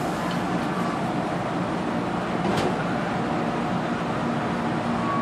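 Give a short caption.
Steady hum inside a light-rail car, with three sharp knocks.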